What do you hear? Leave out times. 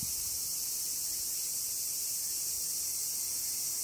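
Steady, high-pitched chorus of cicadas in woodland.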